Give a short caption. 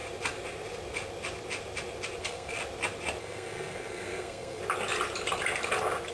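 Toothbrush bristles scrubbing a plastic miniature, brushing off paint softened in a Dettol soak. Quick, regular strokes come first.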